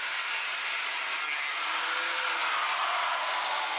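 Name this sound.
angle grinder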